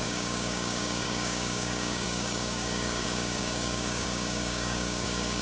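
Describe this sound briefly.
Steady drone of an Apache helicopter's engines and rotor, unchanging throughout, with a constant hum of several steady tones.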